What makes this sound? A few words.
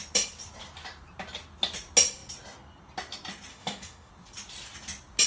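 metal clinks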